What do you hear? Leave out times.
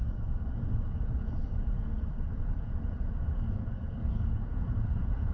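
Electric commuter train running along the line, heard from inside the front car: a steady low rumble of wheels on rails.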